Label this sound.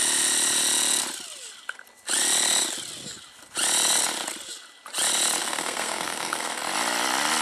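model airplane engine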